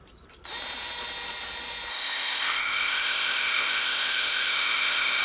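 Cordless drill running with a small bit, drilling holes into a brass cap: a steady motor whine that rises in pitch about one and a half seconds in and cuts off just before the end. A few light clicks come before the drill starts.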